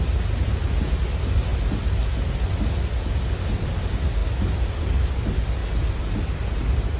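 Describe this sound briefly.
Heavy rain drumming on a car's roof and windscreen, heard from inside the cabin: a loud, steady hiss with a deep rumble underneath.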